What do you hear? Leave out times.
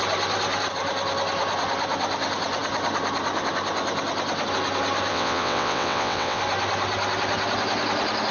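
Helicopter in flight: a loud, steady rush of rotor and engine noise with a fast, even rotor chop and a low hum underneath.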